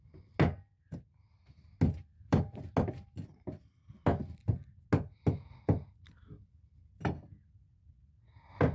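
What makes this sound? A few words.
knocking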